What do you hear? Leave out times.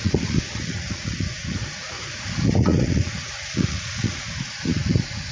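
Heavy storm rain pouring with a steady hiss, while strong wind gusts buffet the microphone in loud, irregular rumbles.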